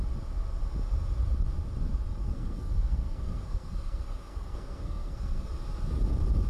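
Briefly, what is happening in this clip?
Komatsu motor grader's diesel engine running under load with a heavy low rumble as its blade scrapes and pushes loose soil.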